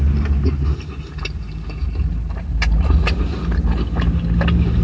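A person chewing a mouthful of burger with the mouth closed, making scattered small wet clicks and smacks. A low steady hum from the car runs underneath.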